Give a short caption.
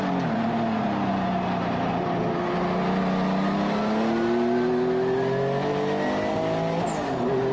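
Porsche 993 race car's air-cooled flat-six at full effort on track, heard from inside the cockpit. The revs climb and fall over and over as the car accelerates, brakes and changes gear, with several sharp drops in pitch at the shifts.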